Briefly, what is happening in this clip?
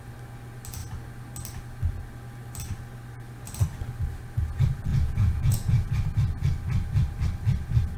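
Computer keyboard and mouse clicking at uneven intervals over a steady electrical hum.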